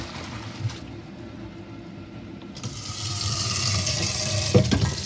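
Blanched mustard greens and their cooking water poured into a metal colander. About two and a half seconds in, a kitchen tap starts running into an empty stainless steel pot, with a few metal knocks near the end.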